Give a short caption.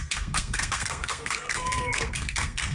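A small group clapping: scattered, irregular hand claps that run through the whole stretch.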